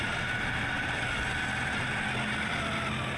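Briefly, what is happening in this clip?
Redcat Gen9 1/10-scale RC trail truck's electric motor and gear drive whining steadily while crawling through shallow water. The whine's pitch wavers up and down as the throttle is worked.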